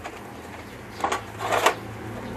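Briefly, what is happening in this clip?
Metal Torx bit sockets clicking and clattering as they are set back in a metal tool case.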